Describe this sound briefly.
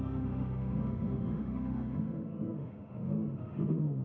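Old banger race car engines running in the pits, with people talking around them.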